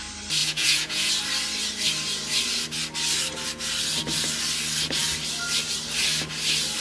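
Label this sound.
frying pan rubbing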